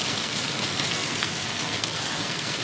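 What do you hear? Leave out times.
Steady hiss of rain and tyres on a wet road, heard from inside a moving car's cabin.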